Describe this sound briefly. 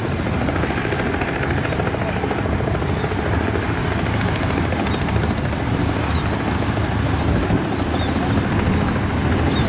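Boat outboard engines running at speed through choppy inlet water: a steady engine drone over splashing water and wind on the microphone.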